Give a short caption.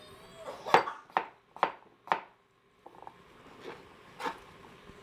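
Chef's knife dicing raw potatoes on a cutting board.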